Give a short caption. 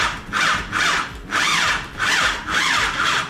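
KitchenAid food processor run in short, rapid pulses.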